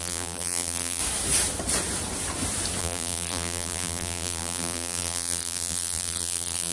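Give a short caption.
Loose hay rustling as it is forked up and spread across a pen floor with a pitchfork, in repeated swishing strokes.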